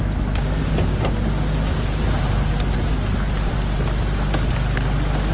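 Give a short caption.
New Holland excavator's diesel engine running steadily, heard from inside the cab, with scattered knocks and cracks as the bucket tears sticks and mud out of a beaver dam.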